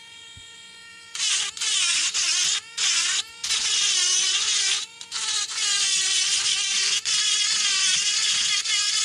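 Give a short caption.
Dremel rotary tool grinding into fossil shell rock: a high motor whine under a gritty grinding hiss, the pitch sagging whenever the bit is pressed into the rock and recovering as it eases off.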